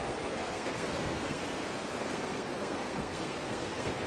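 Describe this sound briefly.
Sea surf breaking against a rocky shore: a steady rushing wash of waves.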